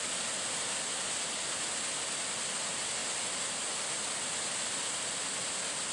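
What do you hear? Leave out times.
Water pouring over a wide, low rock-ledge waterfall and smaller side cascades into a shallow pool: a loud, steady rushing.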